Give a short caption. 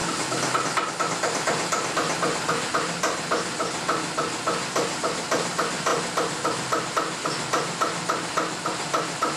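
Homemade Hvid compression-ignition engine running on diesel with an even, regular knocking beat over a steady hiss. It barely runs and is still being helped round by its belted electric motor, because it is not making enough power to keep running on its own.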